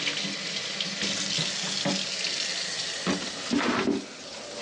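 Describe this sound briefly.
Water running from the tap into a kitchen sink.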